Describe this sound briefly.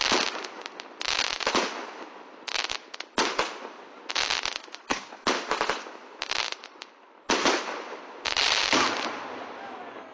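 Fireworks display.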